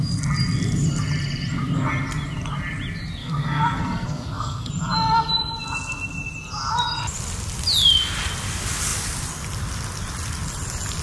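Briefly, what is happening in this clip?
Wild birds calling.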